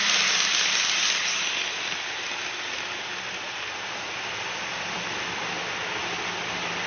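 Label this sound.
model train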